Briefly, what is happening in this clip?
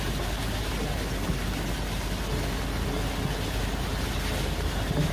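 Food sizzling steadily in a non-stick wok as it is stirred with a spoon.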